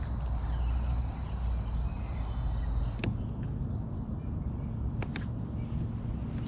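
Outdoor ambience on the water: a steady high-pitched insect drone over a low wind rumble, both cutting off abruptly about three seconds in. After that it is quieter, with a few sharp clicks.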